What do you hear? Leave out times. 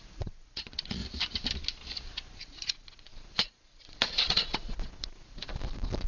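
Hands rummaging through things on cluttered shelves: irregular rustling, clicking and clattering as objects are picked up and shifted about.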